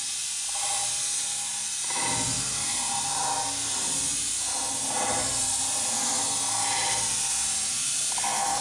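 Diced squash and beets sizzling in oil in a stainless steel frying pan as more pieces are dropped in by hand: a steady hiss.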